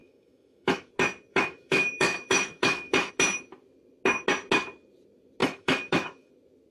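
Rubber mallet tapping a steel transmission gear to drive its shaft bearing down into the case. It comes in three runs of quick blows, about three a second, and each blow has a brief metallic ring. The bearing is not going in square and sits high on one side.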